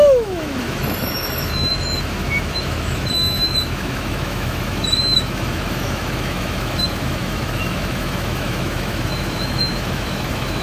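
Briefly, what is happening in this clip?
Heavy diesel engines of a school bus and a tow truck running steadily at close range.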